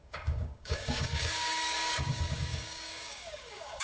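Cordless electric screwdriver running for about three seconds, backing out a laptop bottom-cover screw. It drops in level partway through and winds down with a falling whine near the end.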